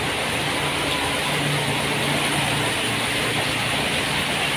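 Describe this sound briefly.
Rainwater pouring in a steady stream from a spout and splashing into a puddle on hard wet ground, over steady rain.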